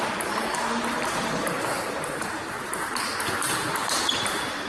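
Table tennis ball clicking off paddles and table in a rally, the hits coming quickly, about every half second in the second half, over steady background noise of a large sports hall.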